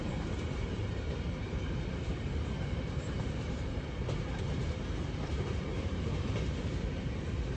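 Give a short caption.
Empty open-top hopper cars of a freight train rolling past, their steel wheels running steadily on the rails with a continuous low rumble.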